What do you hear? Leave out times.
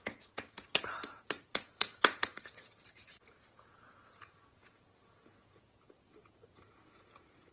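A person chewing McDonald's food close to the microphone.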